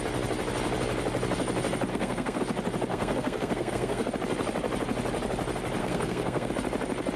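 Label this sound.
helicopter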